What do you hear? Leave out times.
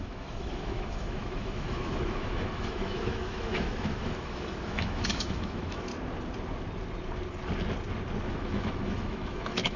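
Riding noise of a bicycle on a paved bike lane.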